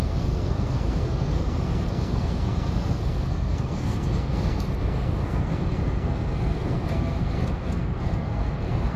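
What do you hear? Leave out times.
Steady cabin noise of a car cruising on a motorway: a low road rumble with tyre and wind noise, even throughout.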